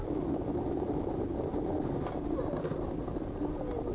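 Skateboard wheels rolling on asphalt: a steady rumble, with a faint voice now and then.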